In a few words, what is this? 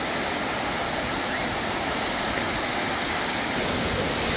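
river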